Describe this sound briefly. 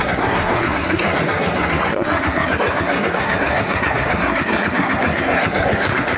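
Small vertical marine steam engine running at a fast, steady speed: a rapid, even mechanical beat under a continuous hiss of escaping steam.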